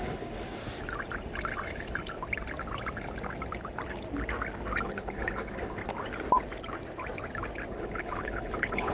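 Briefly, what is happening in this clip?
Shallow lake water trickling and splashing around a wading Akita's legs.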